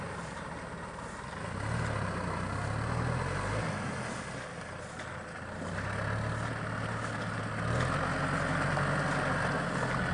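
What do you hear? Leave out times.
Kubota M6040 SU tractor's four-cylinder diesel engine running under load while it pulls a rotary tiller through paddy mud, its note rising and falling.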